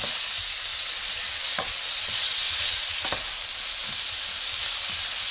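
Diced ham, mushrooms, spring onions and tomatoes sizzling steadily in a hot frying pan, stirred with a wooden spoon that scrapes against the pan three times, about a second and a half apart.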